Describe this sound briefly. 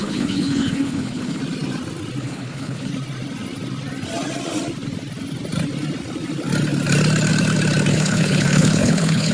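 Mahindra Arjun 555 DI tractor's diesel engine labouring as it pulls a heavily loaded trolley.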